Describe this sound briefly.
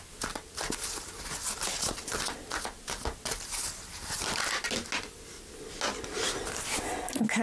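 A deck of tarot cards being shuffled by hand: a continuous run of quick, irregular papery clicks and slaps as the cards slide and knock together.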